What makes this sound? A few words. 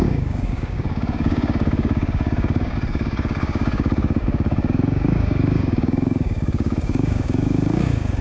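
dirt bike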